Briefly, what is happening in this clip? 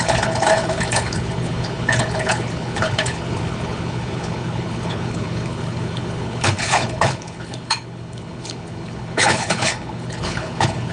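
A metal ladle clinking and scraping against a metal pot and a ceramic bowl as soup is ladled out, in many short knocks, over a steady low hum.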